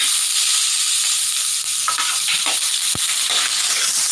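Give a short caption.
Chopped garlic and onion sizzling loudly as they are sautéed in hot oil in a wok, with the clicks and scrapes of a utensil stirring them.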